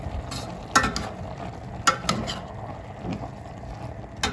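Stirring utensil turning chopped tomatoes, onion, carrot and meat in a stainless steel pot, with sharp knocks and scrapes against the pot about every second, over a low steady sizzle of the vegetables frying.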